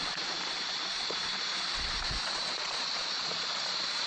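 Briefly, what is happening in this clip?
Night forest ambience: a steady high-pitched insect chorus over an even hiss, with a few faint scattered ticks.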